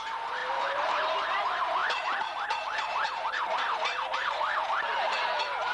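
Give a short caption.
Several emergency-vehicle sirens sound at once.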